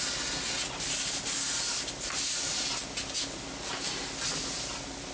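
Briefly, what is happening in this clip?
Sheet of folding paper rustling and rubbing under fingertips as a flap is folded and its creases are pressed flat, in irregular scrapes and crinkles that come and go.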